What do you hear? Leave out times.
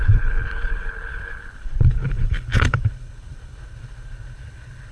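Wind buffeting the microphone of a body-worn camera, with knocks and rustles from handling.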